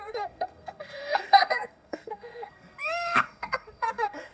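A young girl and a man laughing in short, high-pitched bursts, with a rising squeal about three seconds in.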